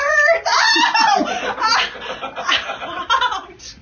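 Laughter: a woman laughing in short bursts as she steps barefoot onto loose Lego bricks, loudest in the first two seconds.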